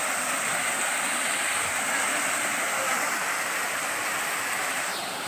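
Small waterfall rushing over rocks into a shallow pool, a steady splashing of water that dips slightly in level near the end.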